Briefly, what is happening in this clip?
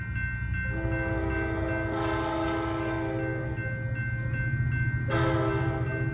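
A grade-crossing bell rings throughout while a double-headed Coaster commuter train sounds its air horn in four blasts.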